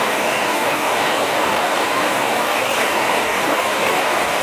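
Steady rush of airflow and engine noise heard inside a KC-135 tanker's boom operator pod in flight.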